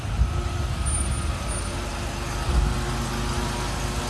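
A motor vehicle engine running steadily: a low rumble with a faint, even hum over it.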